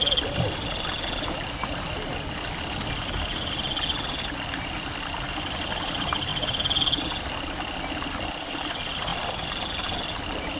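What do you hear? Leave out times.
Night insects chirping in an even, repeating rhythm, several chirping at once at different pitches.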